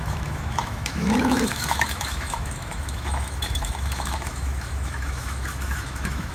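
Golden retriever puppies playing and chewing on toys: light clicks and clatter of plastic toys hanging from a PVC frame, and about one and a half seconds in one puppy gives a short rising cry.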